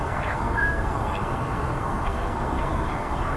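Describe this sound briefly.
Backyard birds calling again and again in short sliding notes over a steady low rumble of wind on the microphone.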